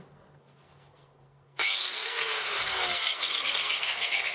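Four-inch (100 mm) Bosch angle grinder with a cutting disc, switched on about two seconds in and running loud and steady.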